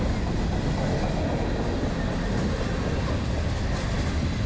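Freight cars of a passing manifest train rolling by close at track level, their steel wheels running on the rails in a loud, steady rumble.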